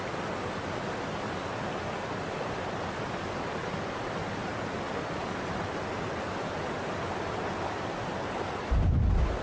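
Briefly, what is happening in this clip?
Steady rushing noise of a waterfall.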